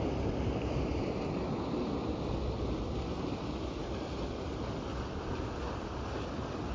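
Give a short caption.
Steady rushing and splashing of water from an artificial rock waterfall falling into a pool, with wind buffeting the microphone.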